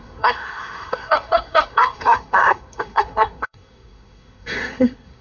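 A person laughing in a quick run of short 'ha-ha' bursts, about four a second, which cuts off suddenly, followed by a brief breathy sound near the end.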